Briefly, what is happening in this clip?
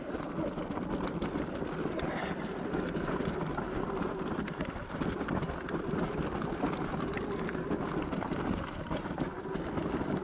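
Sur Ron X electric dirt bike rolling down a loose rocky mountain trail in regen mode, the motor braking the bike. The tyres crunch and the bike rattles over rock in a steady rush, with small knocks throughout and wind rumbling on the microphone.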